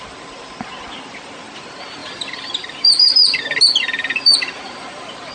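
Jungle babbler calling: a burst of short, sharp, high-pitched squeaky notes mixed with a quick chatter, starting about two and a half seconds in and lasting about a second and a half.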